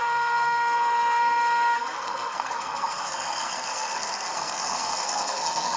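Sound decoder in a model Irish 181 class diesel locomotive, played through its small onboard speaker: one horn blast of about two seconds, then the diesel engine sound running and slowly growing louder as the model comes closer.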